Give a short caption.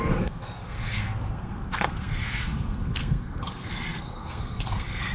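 Outdoor lake ambience.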